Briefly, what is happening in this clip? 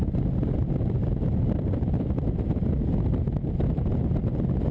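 Indian V-twin motorcycle running steadily at highway cruising speed, its low engine note mixed with wind rushing over the microphone.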